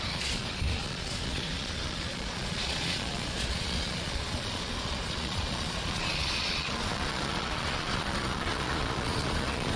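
Meat sizzling and crackling on the grate of a kettle grill, a steady hiss with a single low knock about half a second in.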